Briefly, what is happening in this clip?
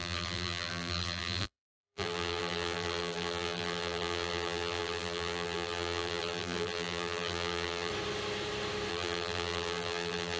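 Metal lathe running under cut, turning a steel spindle: a steady motor and drive hum with the sound of the tool cutting.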